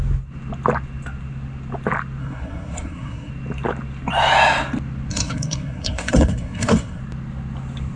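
A brief gush of water about halfway through, amid scattered light clicks and knocks, with two sharper knocks shortly after, over a steady low hum.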